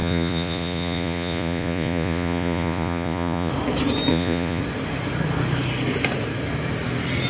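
Road traffic: vehicle engines running with a steady low hum and road noise.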